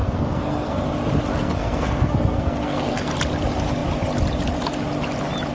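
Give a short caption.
Motorboat's outboard engine running at a steady hum over the rush of water.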